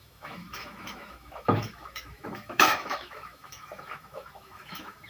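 Scattered small clicks and knocks, with two sharper, louder knocks about one and a half and two and a half seconds in.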